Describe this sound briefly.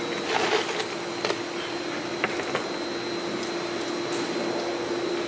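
Clecos being pushed into pre-drilled holes in aluminium sheet with cleco pliers: scattered light clicks and metallic taps over a steady mechanical hum.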